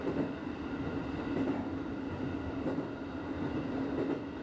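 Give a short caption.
Aonami Line electric commuter train running at speed, heard from inside the front car: a steady running noise with the wheels clicking over the track.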